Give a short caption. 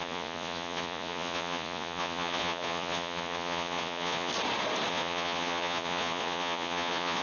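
Heavy thunderstorm rain pouring down, a steady even hiss.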